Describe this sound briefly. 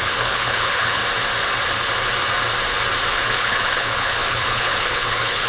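Steady rushing hiss of a hot-air rework station blowing over the board.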